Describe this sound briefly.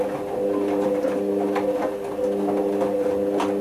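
Hoover Optima OPH714D washing machine in its main wash.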